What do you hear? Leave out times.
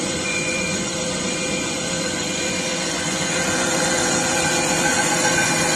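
CNC wheel-repair lathe spinning an alloy wheel, a steady machine hum and whine with several fixed tones.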